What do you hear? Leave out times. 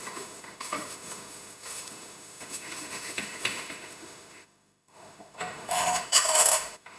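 Hand tools working on a fan heater's sheet-metal parts: a screwdriver turning screws, with small metal pieces clinking and scraping against the housing. The sound comes in a series of short clips that start and stop abruptly, with silent gaps between them.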